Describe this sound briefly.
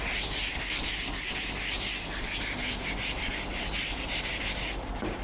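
Handheld eraser rubbing across a whiteboard in quick back-and-forth strokes, wiping off marker writing.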